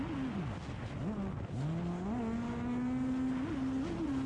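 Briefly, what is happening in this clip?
Racing stand-up jet ski's Kawasaki SX-R 160 engine at full throttle, its note climbing and holding.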